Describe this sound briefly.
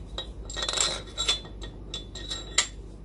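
New steel head bolts clinking against the aluminium cylinder head of a Volkswagen Polo 1.2 engine as they are set into their holes one by one by hand. There are a dozen or so short, sharp metallic clinks at irregular intervals, each with a brief ring.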